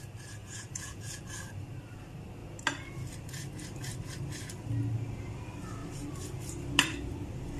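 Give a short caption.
A knife scoring raw chicken legs on a ceramic plate: a run of quick, faint scraping strokes.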